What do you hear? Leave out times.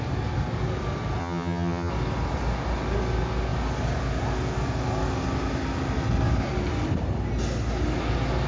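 City street traffic.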